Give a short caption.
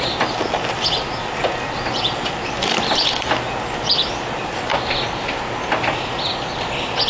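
A few sharp clicks and knocks from an upholstered door card being pressed and fitted onto a car door, over a steady background with short bird chirps repeating throughout.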